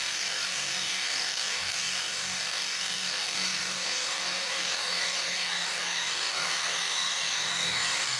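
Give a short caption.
Electric jigsaw mounted upside down under a table, running steadily while its metal-cutting blade saws through a thin brass plate.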